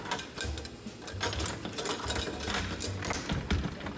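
Key turning in a metal deadbolt lock on an entry door, with the doorknob handled alongside: a run of irregular metallic clicks and rattles as the lock is worked to check that it locks smoothly.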